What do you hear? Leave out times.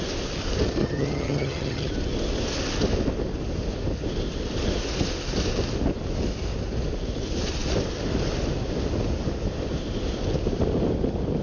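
Wind buffeting a GoPro Hero 4's microphone at skiing speed, a loud steady low rumble.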